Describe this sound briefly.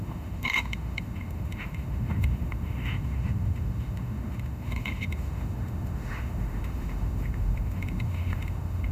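Calico cat eating from a bowl, chewing with many small, irregular clicks.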